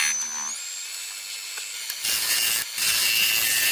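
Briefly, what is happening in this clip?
A turning tool cutting the outside of a fruitwood bowl blank spinning on a wood lathe.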